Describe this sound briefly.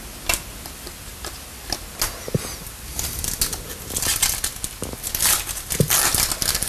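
Trading cards flicked through by hand, a few faint light clicks.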